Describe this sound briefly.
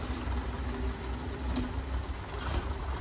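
Two-car first-generation diesel multiple unit approaching and passing close by, its diesel engines running with a low rumble that grows louder as it nears and stays loud as it passes.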